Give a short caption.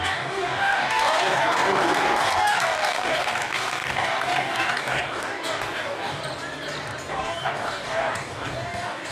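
Basketball game in a gym: a ball bouncing on the hardwood court amid shouting from players and spectators.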